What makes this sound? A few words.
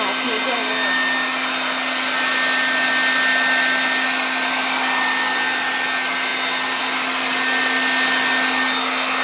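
hair dryer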